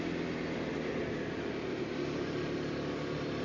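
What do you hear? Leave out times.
Motorcycle engine heard from the rider's seat while riding, pulling up through the gears.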